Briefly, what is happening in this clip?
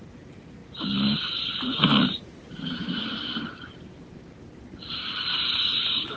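A person snoring lightly in sleep.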